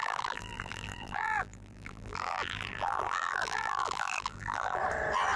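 A flock of house crows cawing: harsh calls follow one another with short gaps, some overlapping, the first one buzzy and rapidly pulsed.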